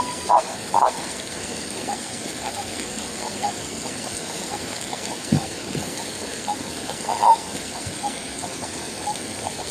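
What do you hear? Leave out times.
Frogs calling: short croaks repeated at uneven intervals, some as quick pulsed rattles.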